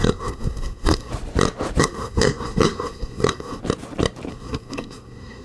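A run of sharp, irregular clicks, roughly three a second, stopping about three and a half seconds in.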